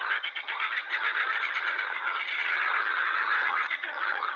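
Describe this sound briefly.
A chorus of many edible frogs croaking, their overlapping calls made of quick pulses and keeping on without a break.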